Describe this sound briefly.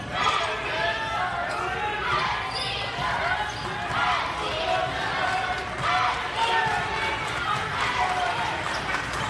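A basketball being dribbled on a hardwood gym floor, with short bounces and knocks over constant crowd chatter from the stands, all echoing in the large gym.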